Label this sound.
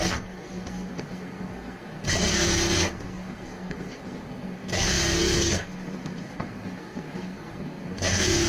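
sewing machine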